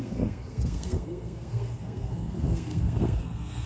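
Low, steady drone of a boat's engine running underway.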